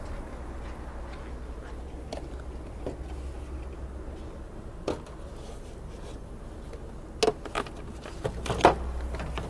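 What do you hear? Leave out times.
Plastic windshield cowl panel being pried off, its retaining clips letting go with scattered sharp clicks and knocks over a low steady hum.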